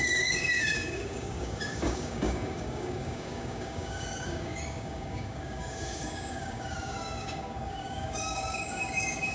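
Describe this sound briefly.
JR Kyushu 787 series electric train rolling into the platform over points, its wheels clacking across rail joints.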